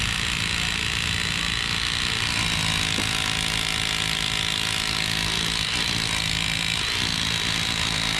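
Corded electric rotary hammer with a pointed chisel bit chipping concrete, running steadily without a break.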